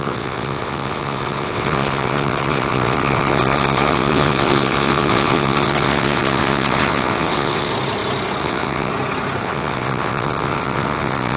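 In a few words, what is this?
truck engine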